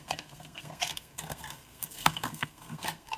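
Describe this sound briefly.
Gloved hands dismantling a rusty pressed-steel Tonka toy truck: scattered small clicks and knocks of metal and hard plastic parts.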